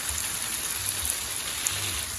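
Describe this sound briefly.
Steady hiss and patter of water falling on garden leaves and soil.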